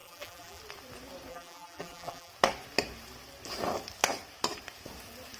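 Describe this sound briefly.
Metal spatula scraping and knocking against a wok while sliced onions sizzle in hot oil. The sharp scrapes come at irregular intervals.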